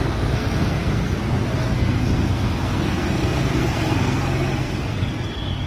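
Steady, low rumbling background noise with no distinct events.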